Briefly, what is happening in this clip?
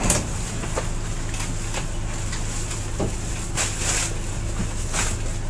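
Steady low engine hum heard from inside a vehicle as it slows to a stop and idles, with scattered light clicks and ticks.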